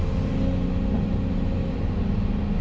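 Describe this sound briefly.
Volvo EC220 excavator's diesel engine and hydraulics running steadily, heard from inside the operator's cab, while the machine slews and holds a load suspended from the boom. The drone rises and eases slightly with the load, with a faint click or two.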